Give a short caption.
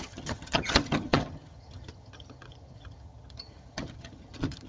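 Keys jingling and a truck camper's entry-door latch and lock clicking as the door is shut and locked.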